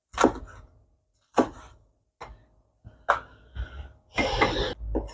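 Cleaver-style kitchen knife chopping chillies on a bamboo cutting board: about five sharp knocks roughly a second apart. Near the end there is a short rustling noise, then one more knock.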